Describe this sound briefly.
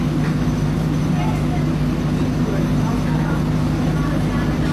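Indistinct talking over a steady low hum.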